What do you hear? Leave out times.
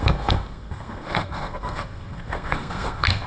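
Whiteboard marker scratching across a whiteboard in short strokes.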